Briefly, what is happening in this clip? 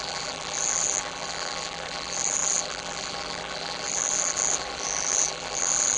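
Night insects, crickets by the sound, calling at a waterhole.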